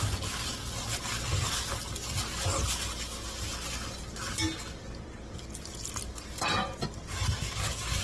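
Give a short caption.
Thick gram-flour pakora batter with sliced onions being mixed by a plastic-gloved hand in a stainless steel bowl: a steady wet squishing and stirring, broken by a few sharp clicks.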